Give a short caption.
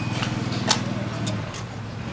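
Hammer tapping a steel knife blade on an anvil in quick bursts of light strikes, some leaving a high ring.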